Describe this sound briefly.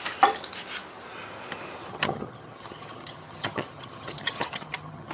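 Irregular clicks, taps and light knocks of hands working inside a van's sheet-metal sliding door while fitting butyl sound-deadening mat sheets.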